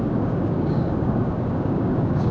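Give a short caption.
Steady road noise of a car driving along, heard from inside the cabin: an even rumble of tyres and engine with no changes, and a few faint light ticks.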